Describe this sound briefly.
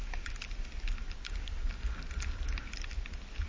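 Wind buffeting the camera's microphone in a low, uneven rumble, with many scattered sharp clicks and crackles over it.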